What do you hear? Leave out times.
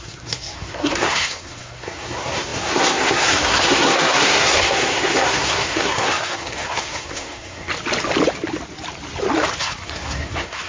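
Small waves washing in and lapping against rocks and gravelly sand at the shoreline.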